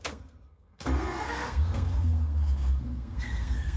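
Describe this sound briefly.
A few faint clicks.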